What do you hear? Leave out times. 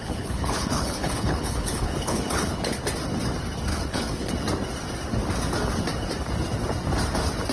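A heritage railway train running along the track: a steady, loud rumble with many light clicks from the wheels and track.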